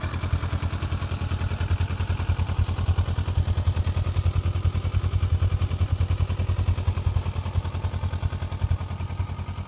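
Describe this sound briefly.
Kawasaki Versys 650's parallel-twin engine idling steadily, freshly started, with an even, rapid pulse.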